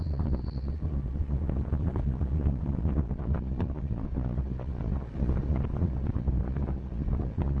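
Wind buffeting the microphone over the rumble of a moving passenger train, with scattered clicks and rattles from the coaches and the track.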